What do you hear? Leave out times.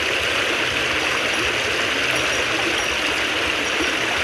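Creek water rushing steadily through a narrow gap and pouring into a bamboo-strip cage fish trap.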